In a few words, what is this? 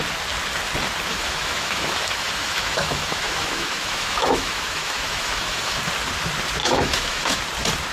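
chopping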